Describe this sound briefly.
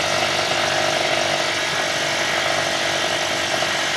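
Impact wrench (impact gun) running on a suspension bolt to loosen it for control-arm removal.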